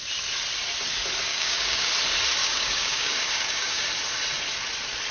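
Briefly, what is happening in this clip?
Beef broth poured into a hot skillet of browned vegetables, sizzling and hissing as it hits the pan.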